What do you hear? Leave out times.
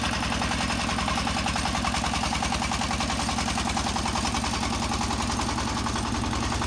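Single-cylinder diesel engine of a công nông farm cart running with a rapid, steady chugging as it drives through brush hauling a load of logs.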